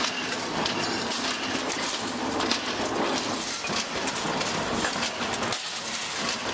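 Steady clattering din of sheet-metal working machinery in a factory, full of rattles and knocks, with one sharper knock about two and a half seconds in.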